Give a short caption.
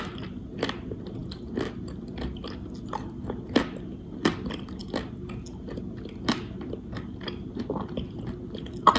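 Close-up chewing of dry clay in the mouth.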